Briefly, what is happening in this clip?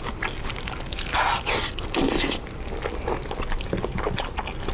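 Close-miked biting and chewing of braised pork belly rolls, with many quick, irregular mouth clicks.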